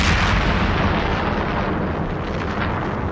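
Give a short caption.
An explosion.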